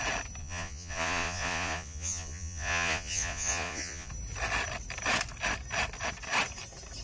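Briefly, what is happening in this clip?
Small electric motor and gearbox of a radio-controlled rock crawler whining, the pitch rising and falling with the throttle as it climbs over rock. Later come irregular clicks and scrapes of tyres and chassis on the stone.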